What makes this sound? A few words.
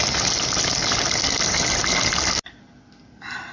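simmering pot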